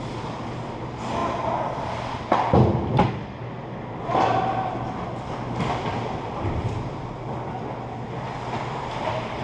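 Ice hockey play around the goal: skates scraping the ice, with sharp knocks and thumps from sticks, puck and pads, three in quick succession about two and a half seconds in. A steady low hum runs underneath.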